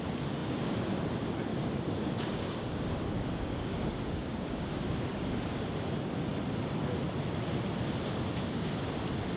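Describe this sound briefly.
Sea surf washing over rocks: a steady rushing noise.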